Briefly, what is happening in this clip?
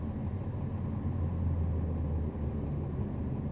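On-board sound of a 2011 NABI 416.15 transit bus powered by a Cummins ISL9 inline-six diesel with a ZF Ecolife six-speed automatic, running with steady engine and road noise.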